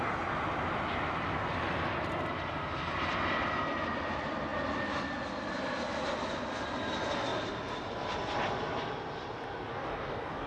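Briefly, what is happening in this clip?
Jet airliner noise throughout.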